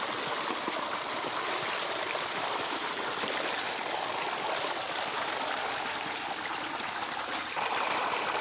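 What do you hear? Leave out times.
Loud, steady rushing of water gushing out of a pipe and splashing into a flooded channel and a metal basin.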